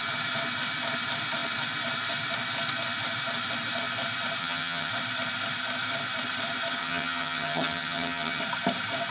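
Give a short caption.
3D printer printing: a steady mechanical whir holding several fixed tones.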